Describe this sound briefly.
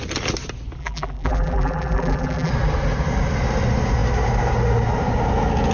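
A few light crinkling clicks.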